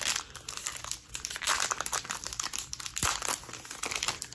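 Foil wrapper of a Panini Prizm football card pack crinkling and tearing as it is ripped open and the cards are pulled out: a run of irregular crackles, the loudest about two and three seconds in.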